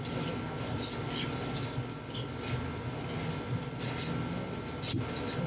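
Small scissors snipping through a sheet of craft foam: a run of faint, irregular snips, with one louder snip about five seconds in.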